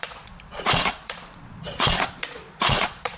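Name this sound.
airsoft rifle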